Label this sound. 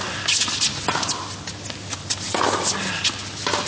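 tennis ball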